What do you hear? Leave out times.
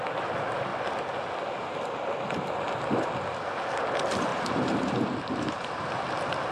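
Steady rushing noise of a Onewheel Pint rolling over pavement: tyre noise mixed with wind on the action-camera microphone, with a few short thumps from bumps along the way.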